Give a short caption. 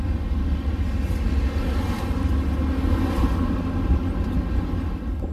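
Steady low rumble of engine and tyres heard from inside a pickup truck's cabin while driving along a street.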